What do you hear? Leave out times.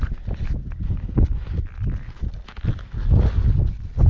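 Ski boots stepping in snow in an uneven rhythm while hiking up a ridge, over a steady low rumble.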